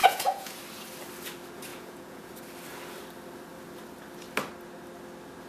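Rooster flapping its wings in a brief, loud flurry right at the start, followed about four and a half seconds later by a single sharp tap, over a faint steady hum.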